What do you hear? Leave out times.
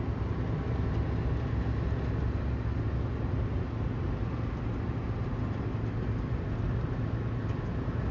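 Pickup truck cruising at highway speed, heard from inside the cab: a steady low drone of engine and tyre noise.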